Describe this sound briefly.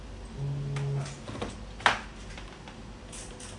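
A few sharp clicks and knocks from electrical switches and wire connections being handled.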